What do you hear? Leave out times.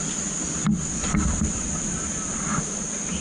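Wind buffeting the microphone while riding.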